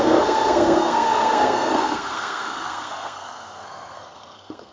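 A corded drill with a 90 mm holesaw is cutting through plywood with a loud, steady grinding. About two seconds in, the cut ends and the motor whine falls away as the drill spins down.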